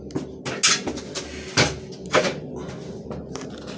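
Handling noise: a run of sharp clicks and rustles, about six in four seconds, over a faint steady hum.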